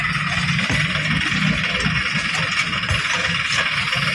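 Low, uneven rumble of distant dump truck diesel engines running, under a steady outdoor hiss, with a few faint ticks.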